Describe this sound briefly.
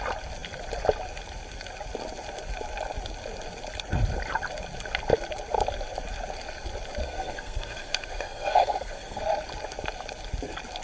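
Water noise recorded with the microphone underwater: a steady, muffled rush with a few dull knocks at irregular intervals.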